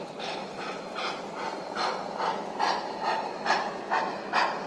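An O scale model steam locomotive's sound system chuffing in a slow, even beat, about two and a half chuffs a second, growing louder about two seconds in, over a steady hum of the running model.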